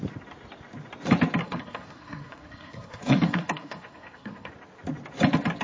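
Sachs Dolmar 3.7 (61cc) two-stroke gasoline engine on a one-third-scale model airplane, running rough at low speed and picking up in short surges about every two seconds. It is not running happily with the cowling on; the owner suspects a sloppy carburetor throttle cable.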